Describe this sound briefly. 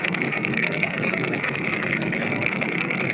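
Ducati 998S's 90-degree V-twin engine idling steadily, heard close to its exhaust.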